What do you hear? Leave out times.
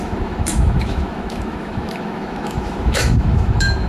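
Close-up mouth sounds of eating rice and snail curry by hand: irregular wet smacks, clicks and chewing, some sharp and loud, over a steady low hum.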